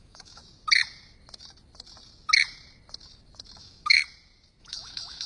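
Lyrebird calling: three loud, sharp calls about a second and a half apart, over a steady high hiss and scattered clicks. Near the end a quick run of short falling notes begins, several a second.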